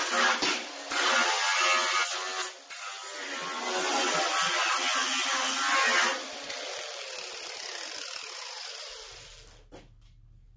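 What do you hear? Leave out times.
Cordless angle grinder with a flap disc grinding a welded steel seam on a door patch panel, with a high motor whine under the grinding hiss.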